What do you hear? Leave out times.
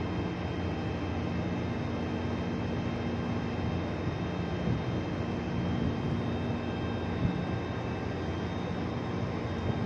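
Steady mechanical drone of a ship's machinery on deck.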